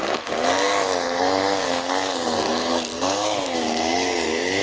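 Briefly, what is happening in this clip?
Alpina Star 55DP petrol trimmer's two-stroke engine running under load as its string head cuts tall grass, the revs rising and falling over and over.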